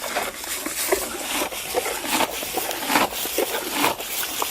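Red deer stag grazing: grass being cropped and chewed, heard as a quick, irregular run of soft crunches and small tearing clicks.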